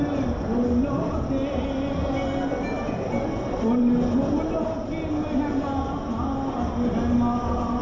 Pipariya, Madhya Pradesh, Inde - From the platform at the train station